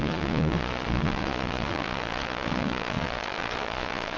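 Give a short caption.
Thunderstorm: steady rain falling.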